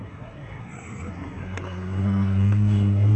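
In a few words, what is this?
vehicle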